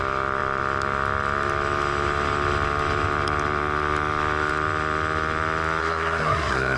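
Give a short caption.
Motorcycle engine running under way, its pitch rising and falling several times as it accelerates and shifts gear, with wind rush.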